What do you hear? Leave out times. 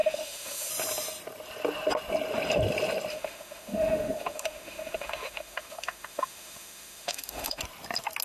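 Water splashing and bubbling.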